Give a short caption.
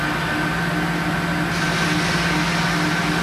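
Steady hum of running machinery.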